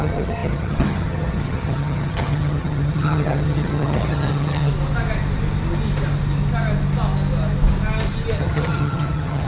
Pingtung Station, Taiwan - Taxi seating area
Outside the station, Taxi seating area
Pingtung County, Taiwan, 4 September 2014